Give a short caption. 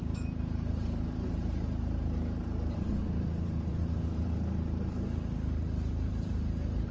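Diesel engine of a Metroline DEL-class double-decker bus, heard from inside the passenger saloon as the bus drives along. The engine drone is steady, and its note shifts a couple of times as it changes speed or gear.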